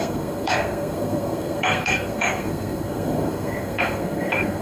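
Metal spoon clinking lightly against the blender jar and ceramic mug while froth is scooped onto the coffee: about seven short clinks, with a quick pair near the middle.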